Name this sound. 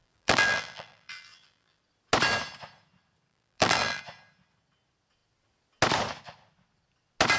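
rifle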